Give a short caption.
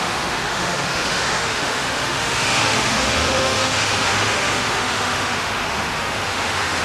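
Heavy diesel engines of a hydraulic excavator and dump trucks running steadily, mixed with road traffic.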